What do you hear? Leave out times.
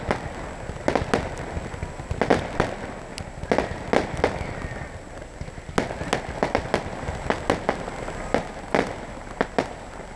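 Aerial fireworks going off.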